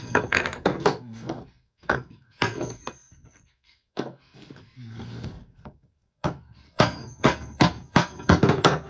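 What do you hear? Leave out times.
Claw hammer knocking white plastic blocks loose from a cured epoxy board surface: sharp knocks coming in quick groups of several strikes, with pauses between.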